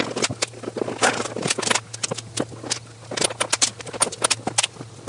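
Masking tape being unrolled and pressed along the edges of a plastic car door panel: irregular short crackles and ticks, a few a second, over a faint low hum.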